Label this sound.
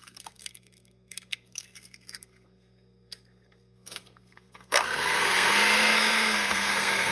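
hand mixer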